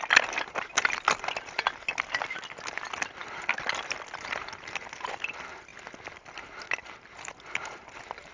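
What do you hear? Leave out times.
Mountain unicycle rolling down a rocky trail.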